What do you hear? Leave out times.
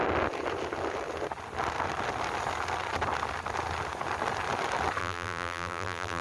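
Wind buffeting the microphone of a moving motorbike, with road noise underneath.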